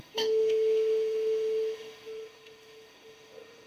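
A single steady pure tone starts about a third of a second in and holds loud for about a second and a half, then drops suddenly to a faint lingering ring as softer, lower tones come in near the end.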